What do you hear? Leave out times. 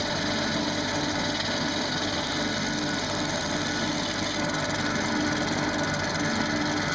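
Wood lathe running while a gouge cuts the spinning wood blank: a steady, unbroken sound of the tool shaving wood over the machine's hum.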